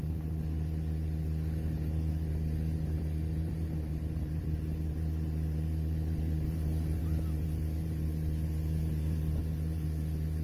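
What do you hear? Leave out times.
Honda 10 hp four-stroke outboard motor running steadily at a constant speed, under load while pulling a towed inflatable tube.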